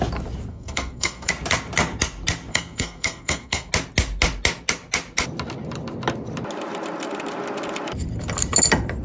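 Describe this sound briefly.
Screwdriver work on a small two-stroke engine's clutch.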